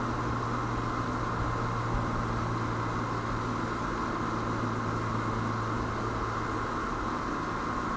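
A steady low hum over a constant hiss, with no clear events apart from a couple of faint knocks.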